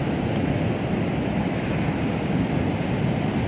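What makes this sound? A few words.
ambient noise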